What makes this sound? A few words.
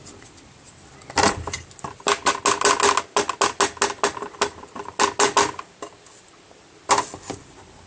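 ink pad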